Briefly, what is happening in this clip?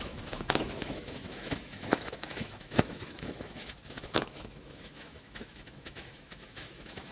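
Cotton fabric being handled and rustled, with scattered light clicks and taps, as a sewn cloth pouch is turned right side out and smoothed flat on a cutting mat.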